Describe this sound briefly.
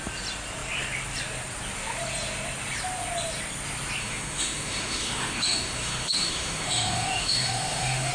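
Birds chirping in short scattered calls over a steady low hum.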